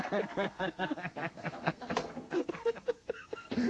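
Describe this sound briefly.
Two men laughing hard, in quick breathy bursts of laughter that keep breaking off and starting again.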